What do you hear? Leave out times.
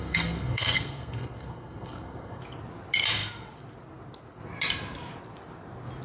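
A metal spoon clinks and scrapes against a glass baking dish and a ceramic bowl as pieces of cooked chicken are scooped and served.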